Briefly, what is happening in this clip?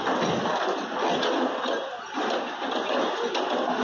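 Backhoe loader's diesel engine running while its bucket works over broken brick and paving, with repeated knocks and the clatter of rubble.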